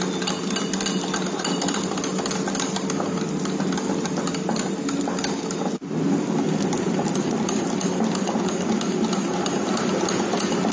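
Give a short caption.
Stainless steel wire whisk beating flour into thick cake batter in a glass bowl: fast, continuous wet stirring with many small clicks of the wires against the glass, over a steady low hum.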